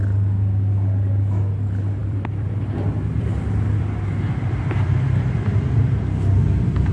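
Mother cat purring steadily while nursing her newborn kittens, a loud, continuous low hum, with a few faint clicks over it.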